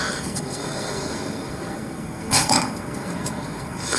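A clear plastic spoon knocking against a plastic tub of embossing powder: a short double tap about two and a half seconds in, otherwise only faint room noise.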